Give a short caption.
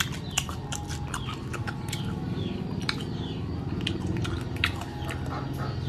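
Close-up mouth sounds of a person chewing and biting into cooked coconut worms (palm weevil larvae): many short wet clicks and smacks, over a low steady hum.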